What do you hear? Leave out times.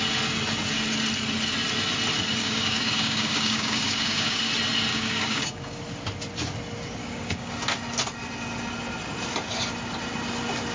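Boat engine and powered net hauler running with a steady humming drone as a gillnet is drawn in over the roller, under a broad hiss.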